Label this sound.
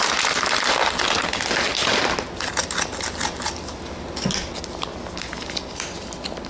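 plastic packaging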